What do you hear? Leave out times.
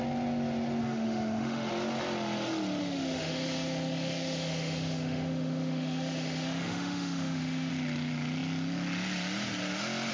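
Mega truck engine running hard at high revs through a mud-hole race run.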